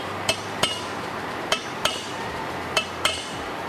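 Claw hammer striking a steel center punch on a stainless steel handrail tube: seven sharp metallic taps, mostly in quick pairs, some with a short ring. The taps punch a dimple at the marked hole so the drill bit won't walk.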